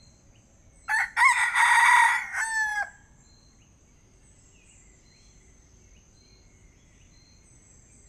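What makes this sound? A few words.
rooster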